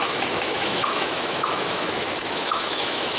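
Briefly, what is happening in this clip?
Forest insects drone steadily and high-pitched.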